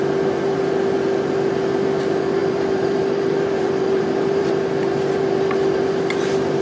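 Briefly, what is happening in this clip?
Steady hum from the rolled-ice-cream cold plate's refrigeration unit, one constant tone throughout. Metal spatulas click against the steel pan a few times.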